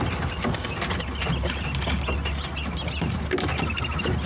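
Quails pecking and shuffling on straw, a scatter of small taps and rustles with soft high chirping calls; a louder cluster of taps comes about three and a half seconds in.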